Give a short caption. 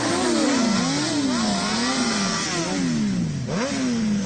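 Several sportbike engines revved over and over while standing still.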